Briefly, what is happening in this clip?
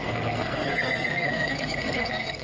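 Small radio-controlled truck's electric motor and gears whining, the pitch rising and falling again and again as it speeds up and slows. A low rumble runs underneath, with a few clicks.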